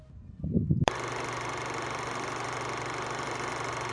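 A sharp click about a second in, then a steady even hiss with a faint hum: the old-film noise effect that goes with the vintage "The End" end card.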